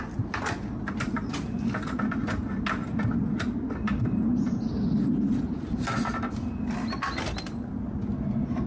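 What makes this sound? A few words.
knocks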